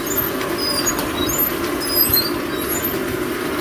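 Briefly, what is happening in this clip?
Metal ladle knocking and scraping in an aluminium wok as garlic and onion fry in hot oil, with small crackles.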